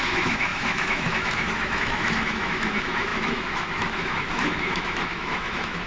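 Märklin model train, a steam tank locomotive hauling passenger coaches, rolling along the track with a steady running noise and light clicks from the wheels.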